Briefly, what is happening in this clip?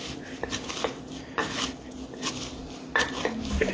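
Pestle pounding and grinding dried flower petals in a mortar: irregular knocks and scrapes.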